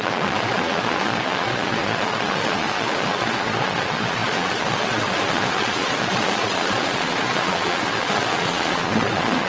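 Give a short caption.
Rain.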